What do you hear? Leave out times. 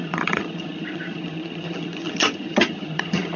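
A few isolated light clicks.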